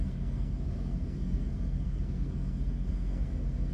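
Steady low rumble and hum of an idling engine heard inside a truck cab.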